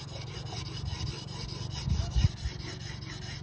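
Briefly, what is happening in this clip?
Niwaki 1000-grit water stone rubbed back and forth along the steel edge of a pair of Niwaki garden shears in quick, even strokes, honing the blade's bevel.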